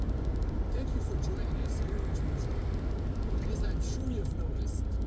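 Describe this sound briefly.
Steady low rumble of a car's road and engine noise heard from inside the cabin while cruising on a highway.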